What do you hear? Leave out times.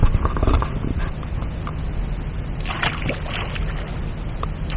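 Catfish dropped from lip grippers splashing into the water beside a boat.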